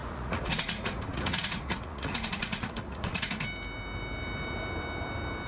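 Round convection kerosene heater being lit: its wick-raising knob is turned in several runs of rapid ratcheting clicks. A little over halfway through, a steady high electric buzz from the igniter begins as the burner catches.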